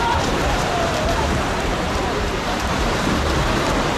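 Steady wind and water noise with a low rumble. Faint distant voices call over it.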